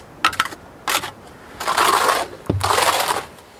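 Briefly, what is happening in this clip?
A wide steel spatula scraping and smoothing wet cement on a board: quick, irregular strokes with two dull knocks.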